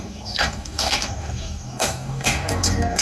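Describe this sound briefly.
A knife chopping the pointed tips off snail shells on a wooden chopping block.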